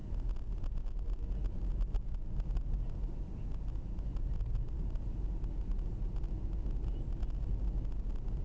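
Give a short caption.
Steady low rumble of engine and road noise inside a moving Mercedes-Benz car's cabin, picked up by a dashboard camera while cruising.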